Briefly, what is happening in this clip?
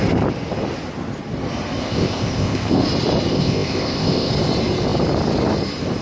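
Jet airliner's engines running as it moves along the runway to depart.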